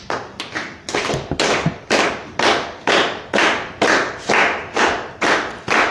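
Audience clapping a steady beat in unison. It is ragged at first and settles within about a second and a half into about two claps a second.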